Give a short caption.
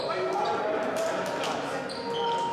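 Basketball being dribbled and bounced on a hardwood gym floor, with players' and spectators' voices echoing in a large hall.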